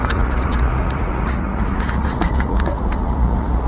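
Outdoor street ambience: a steady low rumble with a scatter of light, irregular clicks and scrapes, most of them in the first three seconds.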